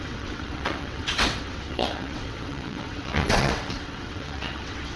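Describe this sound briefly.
Several sharp knocks and clunks in a kitchen, like cupboard doors shutting.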